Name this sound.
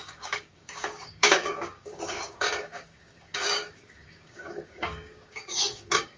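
kitchenware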